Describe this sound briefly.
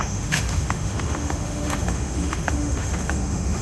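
Footsteps in sandals on a concrete path, an irregular run of light steps, over a steady high-pitched chorus of night insects.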